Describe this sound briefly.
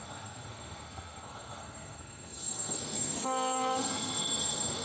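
Indian Railways train running with a steady low rumble.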